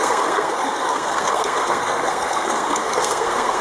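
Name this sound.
soundscape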